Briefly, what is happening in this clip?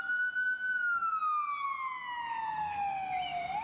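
Ambulance siren sounding a slow wail.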